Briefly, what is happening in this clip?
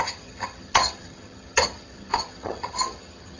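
A spoon clinking and scraping against a stainless steel pot while goat meat and onions are stirred as they brown: about ten light, uneven knocks.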